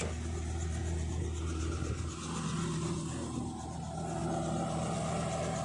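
Small helicopter's engine running steadily on the pad, its tone shifting a little about two seconds in, with one short click near the start.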